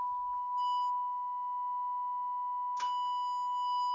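A steady 1 kHz test tone from a function generator playing through the 1950 AWA Radiola 528MA valve radio's audio amplifier. About three seconds in, with a click, it changes from a pure sine tone to a buzzier square wave; a few other clicks sound from the controls, with a faint mains hum underneath.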